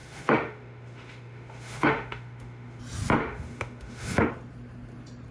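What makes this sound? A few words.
knife chopping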